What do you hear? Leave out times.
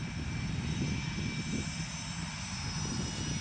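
Twin jet engines of an F/A-18D Hornet running while it taxis: a steady high turbine whine over a rumbling roar of jet noise.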